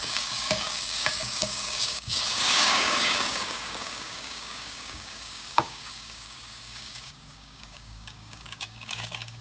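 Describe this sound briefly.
Sliced onion, mushrooms and ham sizzling in oil in a nonstick pan as they are stirred with a spatula.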